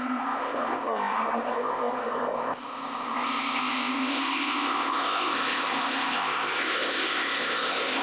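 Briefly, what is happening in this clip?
Rally car engines revving high as the cars approach and pass, the pitch climbing and falling again and again with short breaks as the drivers change gear and brake for the bends.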